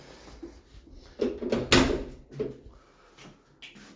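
An apartment door being shut, with a sharp knock about two seconds in and a short click near the end.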